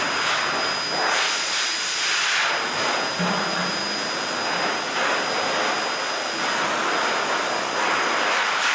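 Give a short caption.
Electric dog clippers buzzing as they are run through a Shih Tzu's coat, over a loud, steady whooshing motor with a high whine.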